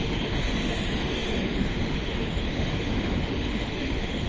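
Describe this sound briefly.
Grain train wagons rolling steadily across a bridge: a continuous rumble of steel wheels on rail.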